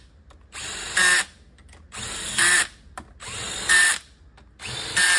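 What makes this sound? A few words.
cordless drill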